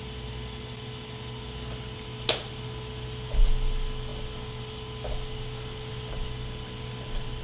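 Steady electrical hum with a faint steady whine, broken by one sharp click about two seconds in and a brief low thud about a second later.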